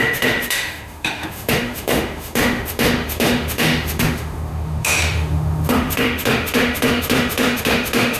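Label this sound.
hammer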